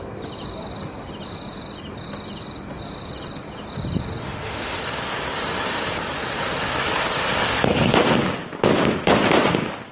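Anar fountain firework hissing as it sprays sparks, growing louder over several seconds, then the sutli bombs (twine-wrapped firecrackers) tied to it going off in a quick series of loud bangs about seven and a half seconds in. Crickets chirp in pulses until the fountain gets going.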